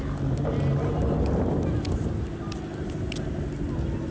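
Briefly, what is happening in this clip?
A car engine running as the car moves slowly past, a steady low drone whose pitch shifts now and then, with voices around.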